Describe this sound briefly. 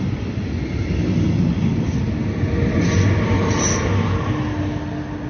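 A metronom push-pull train of double-deck coaches rolls past, with a class 146 electric locomotive at the rear.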